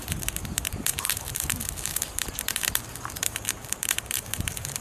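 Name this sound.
fire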